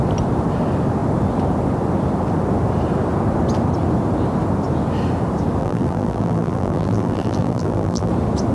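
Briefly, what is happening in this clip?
Steady low outdoor background rumble.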